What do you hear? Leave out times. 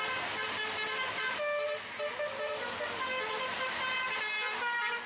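Tour bus telolet horn, a multi-tone air horn, playing a quick tune of stepping notes.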